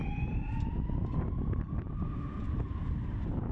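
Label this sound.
siren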